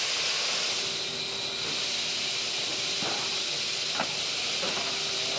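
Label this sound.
hiss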